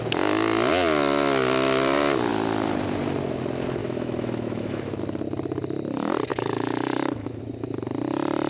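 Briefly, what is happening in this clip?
Kawasaki KLX dirt bike's 177cc stroker single-cylinder four-stroke engine revving up and down again and again as it is ridden hard, the pitch climbing through each pull and falling off between.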